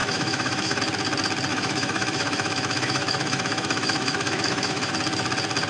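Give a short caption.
Film projector running with a fast, even mechanical clatter and a constant whine.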